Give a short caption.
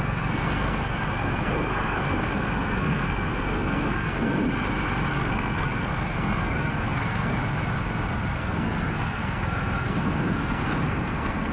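A car driving, recorded from the dash inside the cabin: a steady low rumble of engine and road noise, with a thin steady whine above it.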